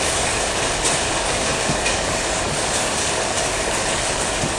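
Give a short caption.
Steady background hiss and room noise with a faint steady hum, and a few faint clicks from a computer mouse.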